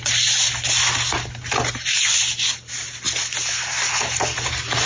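Paper pages, tags and cards of a handmade junk journal rustling and crinkling quietly as they are handled and turned, with irregular light ticks.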